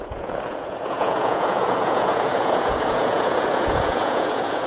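A binful of ping pong balls poured from one plastic trash bin into another, a dense continuous clatter that thickens about a second in and then holds steady.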